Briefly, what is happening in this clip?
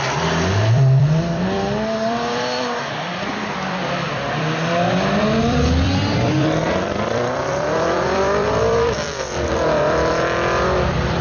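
High-performance sports cars accelerating hard away one after another, each engine climbing through the revs and dropping back at the gear changes; among them a Porsche 911 GT3 RS flat-six and a BMW M3 GTS V8.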